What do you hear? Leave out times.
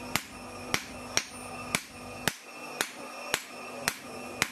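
Hand hammer forging a red-hot bar of bearing steel on an anvil.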